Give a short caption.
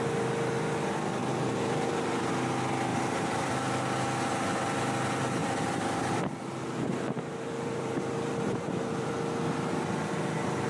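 Chris-Craft XK-22's 350 FLJ marine V8, a solid-lifter small-block Chevrolet, running at a steady speed as the boat runs across the water. Its note holds even throughout.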